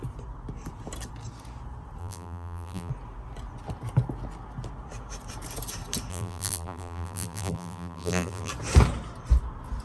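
Kittens playing: scattered light scratching and rustling of paws and claws on a crocheted yarn basket and soft blankets, with a few louder thumps and rustles near the end.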